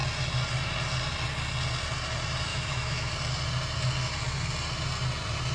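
Handheld gas torch flame burning steadily with a low, even rushing rumble while it heats a fluxed copper sheet toward annealing temperature.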